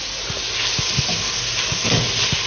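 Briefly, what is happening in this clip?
Chopped onion, bell peppers, olives and mushrooms sizzling as they sauté in oil and butter in a pan, with a spatula scraping and knocking against the pan as they are stirred.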